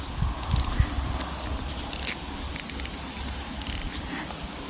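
Spinning reel being cranked in short spurts, each a brief scratchy grind, about one every second with quiet between. The reel is noisy because it was dropped in the water.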